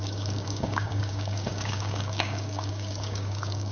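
Tomato fish soup simmering in a pot: scattered small pops and bubbling, with a few light clicks as mussels are set into the sauce, over a steady low hum.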